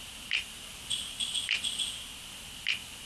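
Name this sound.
click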